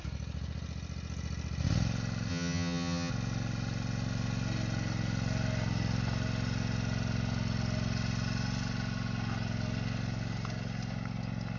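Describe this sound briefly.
Gasoline engine of a 2011 Country Clipper JaZee Pro 52-inch zero-turn mower running steadily as the mower is driven over gravel.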